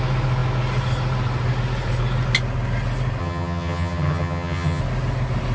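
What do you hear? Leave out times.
Tractor engine running steadily, heard from inside the cab.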